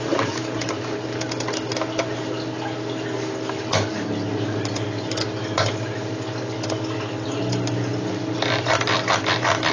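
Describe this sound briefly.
Typing on a computer keyboard.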